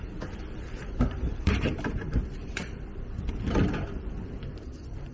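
Handling of a small minibar fridge. There are a few sharp clicks and knocks, the loudest about one and a half seconds in. The door is pulled open about three and a half seconds in with a short noisy sweep, and a last click comes near the end.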